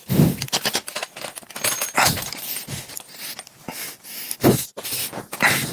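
Front fork leg of an E-Ride Pro SS 3.0 electric dirt bike being worked by hand up into a snug triple clamp: irregular scrapes, clicks and knocks of metal handling.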